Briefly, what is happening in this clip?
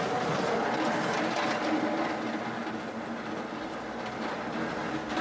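Street ambience.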